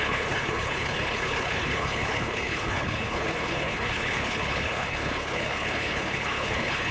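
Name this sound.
crossing bell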